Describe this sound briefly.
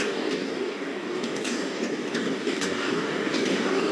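Badminton rally.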